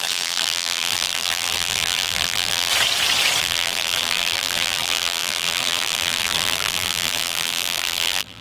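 Marinated tuna chunks and curry leaves deep-frying in a wok of hot oil: a loud, dense sizzle and crackle. It cuts off suddenly near the end.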